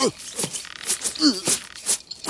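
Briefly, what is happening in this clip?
Short wordless vocal sounds, grunts and strained cries, several in quick succession with sliding pitch.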